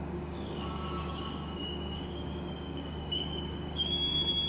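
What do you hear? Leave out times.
Railway conductor's whistle.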